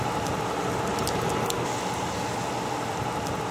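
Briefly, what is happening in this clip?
Traffic on a rain-wet road: a steady hiss of tyres and engines that swells as a vehicle draws close.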